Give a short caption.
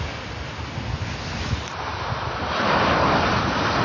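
Boeing 787 airliner passing low overhead on final approach.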